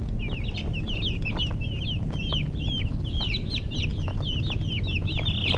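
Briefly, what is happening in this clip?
A flock of baby chicks peeping: a constant stream of short, high chirps from many birds at once.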